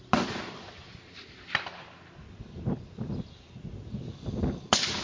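Two shots from a scoped precision rifle, about four and a half seconds apart, each with a short echoing tail, and lighter knocks between them.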